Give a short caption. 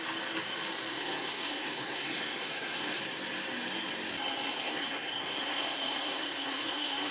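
A power tool working wood.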